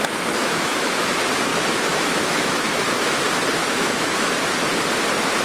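Small stream cascade with water rushing steadily over rocks.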